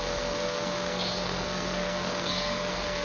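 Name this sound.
bird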